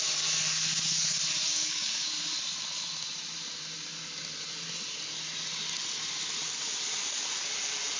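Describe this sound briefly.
N-gauge model trains running on TOMIX double-track cant rail: a steady hiss of wheels and motors on the track over a low hum.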